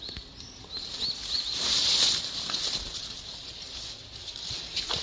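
Rustling of leaves and undergrowth with scattered light crackles and steps on pine-needle litter, swelling to a loud hiss about one and a half seconds in. A high, repeated chirping call runs in the background early on, about three or four chirps a second.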